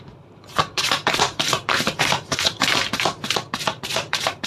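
Tarot cards being shuffled by hand: after a brief pause, a quick, even run of card snaps, about five a second.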